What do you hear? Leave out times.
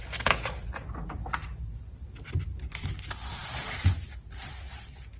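Paper magazine pages being folded, turned and smoothed flat by hand.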